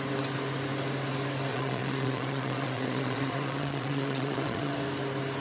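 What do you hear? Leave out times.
Steady electric machine hum, like a fan or motor running, over an even hiss, with a few faint ticks.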